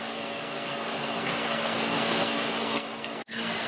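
A motor-driven shop machine running steadily: a constant hum with a rushing noise over it, which breaks off for an instant about three and a half seconds in.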